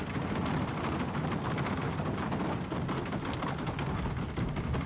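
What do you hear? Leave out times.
Wooden carriage wheels rattling over a street amid hurried footsteps, a dense, steady clatter of many small knocks.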